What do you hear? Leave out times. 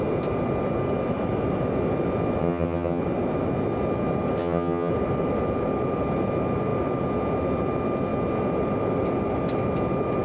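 Cabin noise inside a Bombardier CRJ-200 regional jet in flight: a steady rush of airflow and rear-mounted GE CF34 turbofan engines, with a thin constant whine above it.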